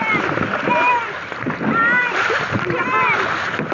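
Dragon boat paddles splashing through choppy water with each stroke, under repeated short, high-pitched shouts from the crew.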